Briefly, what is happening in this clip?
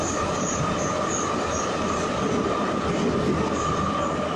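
Metro train of type 81-540.7/541.7 running at speed through the tunnel, heard from inside the carriage: a loud, even rumble of wheels on rail with a steady whine over it.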